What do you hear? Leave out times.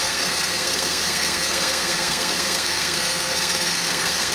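A quad bike's (ATV's) engine running steadily while it tows a log-hauling trailer loaded with logs, with a higher wavering whine over the engine note.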